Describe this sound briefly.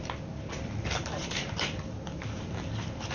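Foil wrapper of a Pokémon booster pack crinkling as it is torn open and handled.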